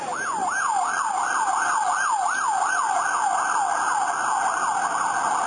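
Siren yelping: a fast wail sweeping up and down about three times a second, cutting off abruptly at the end.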